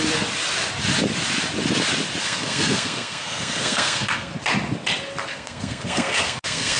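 Hand float rubbing over fresh cement render on a wall: a rough, rasping scrape repeated in strokes, with a few sharper ticks in the second half.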